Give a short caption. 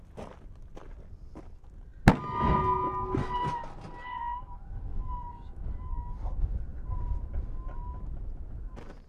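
Black-powder bowling ball cannon fired with a 2.2-ounce charge.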